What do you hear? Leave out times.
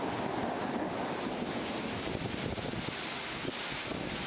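Steady heavy rain during a thunderstorm, with two long rolls of thunder.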